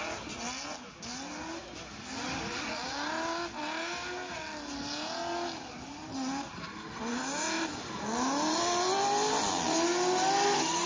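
Drift car engine revving hard, its pitch climbing and dropping about once a second as the throttle is worked, with tyres squealing and skidding. It gets louder for the last three seconds.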